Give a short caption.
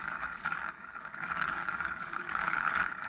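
Mountain bike running fast down a dirt forest trail: a steady noise of tyres on the ground.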